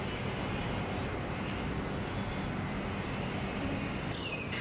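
Steady low rumble and hiss of vehicle or traffic noise, with a few short, high, falling chirps near the end.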